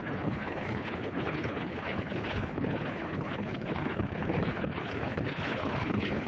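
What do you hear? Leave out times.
Steady, loud wind noise buffeting the microphone of a camera on a moving motor scooter, with the rush of riding at road speed.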